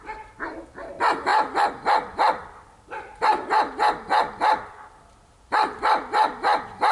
Kruhelska, Przemyśl, Poland - (69) Dogs barking on the way to The Tatars Barrow and The Zniesienie Hill
Binaural recording of dogs barking on the way to The Tatar's Barrow and The Zniesienie Hill.
recorded with Soundman OKM + Sony D100
sound posted by Katarzyna Trzeciak